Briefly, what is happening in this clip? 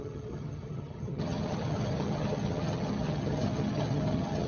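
A diesel engine working with its pitch rising while a wheel loader tips stone into a dump truck.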